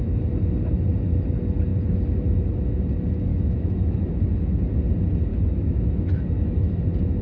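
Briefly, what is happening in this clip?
Jet airliner cabin noise heard from a window seat beside the engine on approach: a steady low roar of engine and airflow, with a thin steady tone running through it.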